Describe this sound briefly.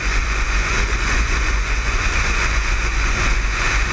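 Motorcycle cruising at a steady speed on the highway: wind rushing over the microphone, with the engine and tyre noise beneath. The sound stays unchanged with no gear changes.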